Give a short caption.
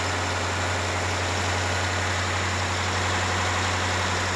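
Reconditioned Mitsubishi marine diesel engine running at a steady speed on a test run, a loud, even low drone.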